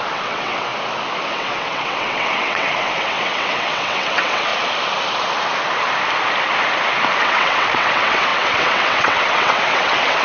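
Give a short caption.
Shallow river running over rocks, a steady rush that grows gradually louder.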